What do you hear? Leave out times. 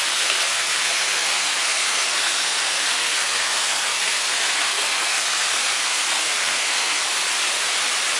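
Steady, even rushing hiss that holds the same level throughout.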